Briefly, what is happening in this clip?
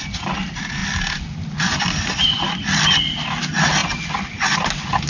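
A bushcraft knife, its tip wedged into a stick to work as a drawknife, shaving bark and wood off a stick in a series of irregular scraping strokes.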